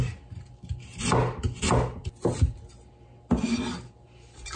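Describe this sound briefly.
A kitchen knife scraping sliced lotus root across a cutting board and the slices dropping into a stainless steel bowl of water.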